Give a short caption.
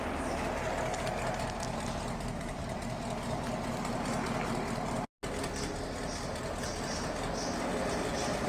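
Chevrolet Camaro 1LE's engine idling and creeping along at low speed through long-tube headers that have an exhaust leak at the header joint, a steady exhaust drone.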